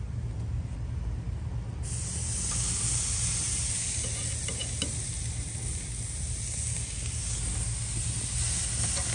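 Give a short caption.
Ribeye steaks sizzling on hot grill grates as they sear.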